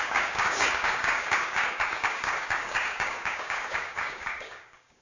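Audience applauding with dense, even clapping that thins and dies away about four and a half seconds in.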